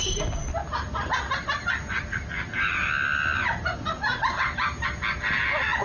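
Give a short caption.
Tabby cat making a run of short, clucking, chicken-like calls.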